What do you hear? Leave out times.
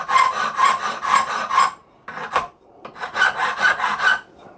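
Hand file rasping over an aluminium casting held in a vise.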